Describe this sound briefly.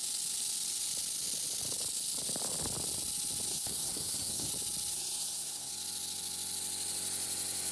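Stuart V10 single-cylinder model steam engine running on compressed air, with a loud, steady hiss of exhausting air over the running of the engine.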